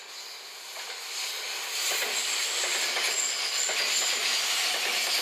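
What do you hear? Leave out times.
JR West 227 series electric train passing close by.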